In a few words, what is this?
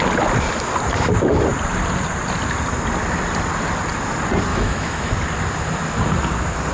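kayak paddle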